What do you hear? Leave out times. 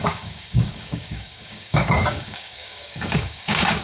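Ground spices frying in hot oil in an aluminium pressure cooker, with a faint sizzle and a few separate sharp knocks.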